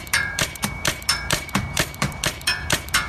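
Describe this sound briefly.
Tacamo Storm paintball marker firing.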